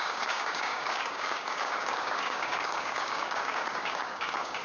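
Audience and players applauding, a dense steady clapping that begins to thin out near the end.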